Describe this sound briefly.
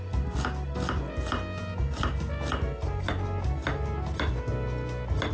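Kitchen knife slicing onion and carrot on a wooden cutting board.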